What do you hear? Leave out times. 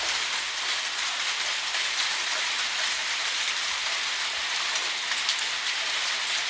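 Steady rain falling, a dense, even patter of drops on the ground and buildings.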